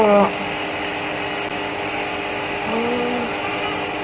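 A brief voiced sound from a person right at the start and a fainter one about three seconds in, over a steady low hum.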